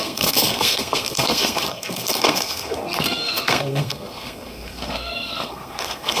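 Large fresh leaves crinkling and rustling as they are folded and pressed together by hand, with short crackles throughout. A goat bleats twice, about three seconds in and again about five seconds in.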